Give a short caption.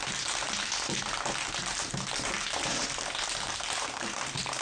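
Crowd applause.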